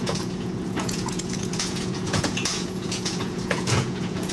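A small dog scrabbling through a wooden baby gate on a tile floor: scattered light clicks and knocks from its claws and the rattling gate, over a steady low hum.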